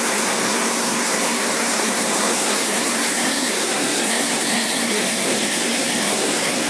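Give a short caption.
Waterfall cascading over rocks: a steady, full rush of falling water.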